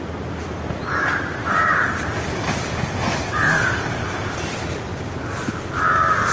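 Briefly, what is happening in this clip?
A crow cawing, about seven short harsh caws spaced irregularly, fairly faint.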